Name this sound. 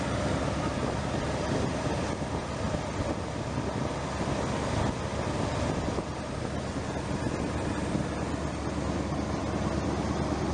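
truck engine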